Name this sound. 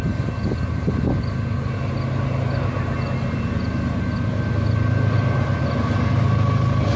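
freight train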